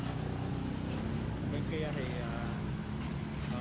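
Street traffic, with a motor vehicle engine running steadily nearby.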